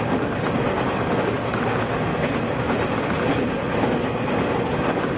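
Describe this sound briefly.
KiHa 120 diesel railcar running at speed, heard from the cab: a steady diesel engine and running-gear drone, with the wheels clicking now and then over rail joints.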